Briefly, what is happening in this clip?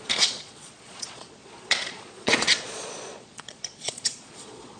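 Handling noise from hand-sewing small crocheted yarn pieces together: a string of small clicks and taps with a few louder short rustles, close to a clip-on microphone.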